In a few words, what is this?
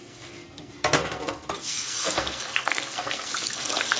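deep fryer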